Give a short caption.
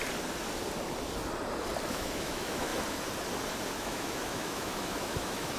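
Steady rush of creek water pouring over a low weir.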